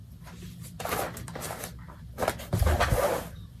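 Rustling of a large piece of Lugana cross-stitch fabric being lowered and handled, in irregular patches, with a soft thump about three seconds in as it is put down.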